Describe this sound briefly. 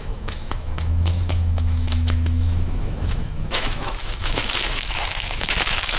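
Unpacking noise: polystyrene foam packing blocks scraping and squeaking against a cardboard box, with many small clicks and knocks.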